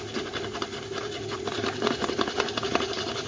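Shaving brush working lather over a day's stubble on the face and neck: faint, irregular soft scratching with many small ticks from the bristles and lather against the skin.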